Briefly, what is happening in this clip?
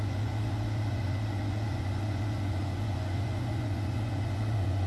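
Heavy diesel engine of a bored-pile drilling rig running steadily at one even pitch, a deep constant hum.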